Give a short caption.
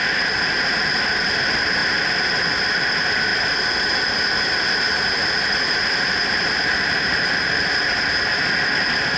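Motorcycle riding at steady speed, heard through a helmet-mounted action camera: wind rushing over the microphone with a steady high whistling tone, and the engine running underneath.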